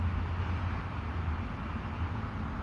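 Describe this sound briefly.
Steady low rumble of distant road traffic as outdoor background.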